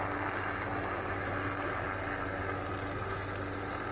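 Helicopter hovering with a suspended aerial saw, a string of spinning buzz-saw blades trimming trees along power lines, making a loud steady drone of rotor, engine and saws.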